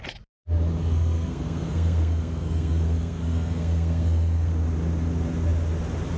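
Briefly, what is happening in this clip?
A bass boat's outboard motor running steadily under way: a loud, even low drone over a constant rush of wind and water.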